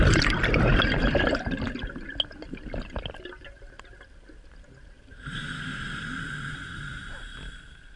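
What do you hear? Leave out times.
Scuba diver breathing through a regulator, heard underwater through a GoPro housing.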